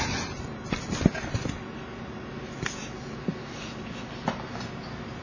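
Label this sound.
knock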